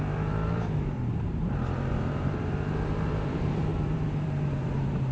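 Yamaha MT-07's parallel-twin engine through an Arrow full exhaust, heard while riding. It revs up, falls away as the throttle is rolled off about half a second in, then settles into a steady pull.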